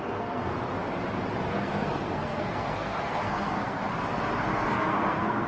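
Road traffic: a steady rushing noise that swells about four and a half seconds in as a vehicle passes, then eases.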